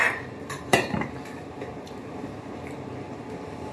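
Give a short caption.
Metal fork and spoon clicking and scraping against a ceramic plate while eating.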